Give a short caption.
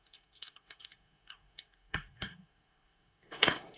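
Hard plastic toy figures clicking and tapping as they are handled.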